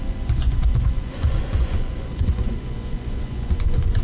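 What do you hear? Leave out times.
Typing on a computer keyboard: scattered keystroke clicks in short irregular runs with brief pauses between them.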